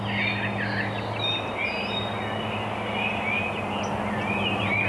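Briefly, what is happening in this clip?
Wild songbirds chirping and calling in many short, downward-sweeping notes.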